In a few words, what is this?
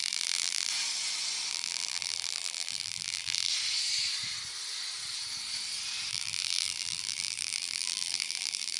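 steam cleaner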